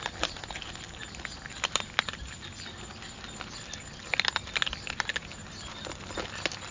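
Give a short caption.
Several cats crunching dry kibble.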